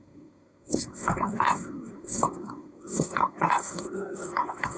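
Computer keyboard typing: irregular keystroke clicks starting about a second in, as a word is typed into a spreadsheet cell.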